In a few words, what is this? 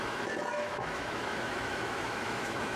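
cookware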